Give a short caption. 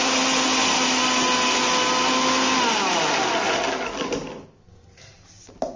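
Electric mixer grinder (mixie) running at full speed, grinding chopped carrot, green chilli, ginger and cumin in its steel jar with the lid held down.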